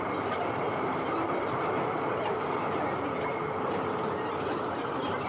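Beef slices sizzling on a tabletop Korean barbecue grill grate: a steady, even hiss.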